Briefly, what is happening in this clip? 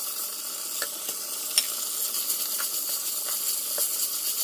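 Chicken, bamboo shoots and red curry paste sizzling in oil in a frying pan while being stirred with a wooden spatula, which gives occasional light knocks against the pan.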